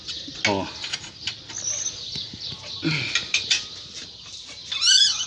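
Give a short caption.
Light metallic clicks and clinks of a wrench turning on the exhaust header nuts of a Honda Bros 125, tightening them down so the exhaust gasket is squeezed to seal.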